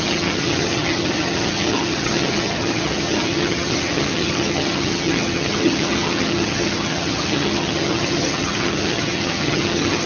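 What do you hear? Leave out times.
Aquarium water pump running: a steady electrical hum under a constant rush of moving water.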